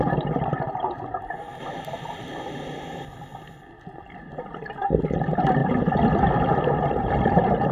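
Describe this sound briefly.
Scuba diver breathing through a regulator underwater.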